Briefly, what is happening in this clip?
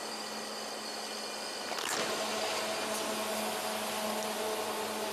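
Steady hum of a GIGA stainless steel refrigerated counter's compressor and condenser fan running.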